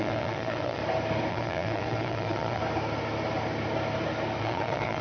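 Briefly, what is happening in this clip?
A vehicle engine idling steadily, an even hum with a constant pitch.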